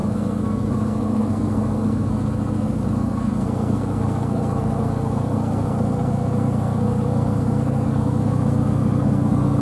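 Samsung WW90K5410UW digital-inverter washing machine spinning its drum at speed: a steady motor hum with several fixed tones, growing slightly louder near the end.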